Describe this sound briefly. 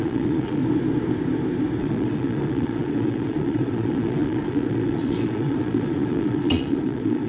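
Steady low background hum.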